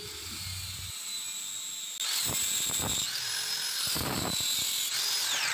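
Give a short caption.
Electric angle grinders running.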